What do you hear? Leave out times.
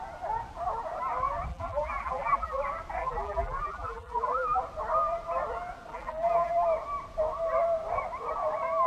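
A pack of hunting hounds baying in many overlapping voices, in full cry, the sign that the pack is running a coyote.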